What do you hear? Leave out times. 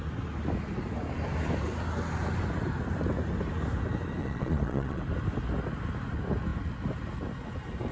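Motorcycle riding through city traffic.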